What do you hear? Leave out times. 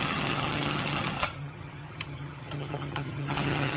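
Small two-stroke engine of an Echo 26 brush cutter idling steadily.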